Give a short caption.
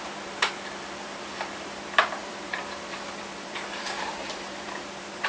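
Small, sharp, irregular clicks and taps of model railway wheelsets being pressed and snapped into the axle mounts of a 00 gauge wagon held in the hands.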